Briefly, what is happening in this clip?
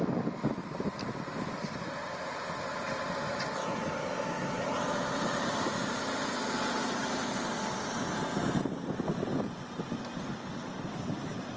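John Deere 9430 four-wheel-drive tractor's diesel engine running under heavy load while pulling a tillage implement through the soil.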